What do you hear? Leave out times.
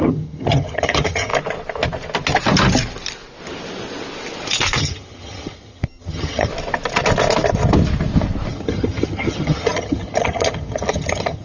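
Kia Sportage starter cranking the cold engine after the winter, in repeated attempts that do not catch.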